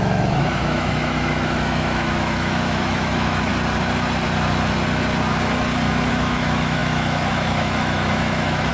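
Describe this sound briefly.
Small engine of a pressure-washer drain jetter running steadily under the hiss of the water jet from a drain-cleaning nozzle.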